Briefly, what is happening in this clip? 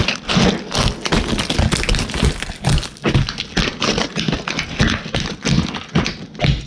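Toy cars being stomped and crushed under heavy logger boots: many sharp cracks, crunches and thuds in quick succession as the toys break apart.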